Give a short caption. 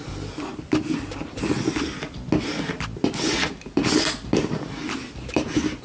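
Transfer tape being burnished over cut vinyl lettering on a cardboard box with a small hand tool: quick, irregular scratchy rubbing strokes with small clicks and taps.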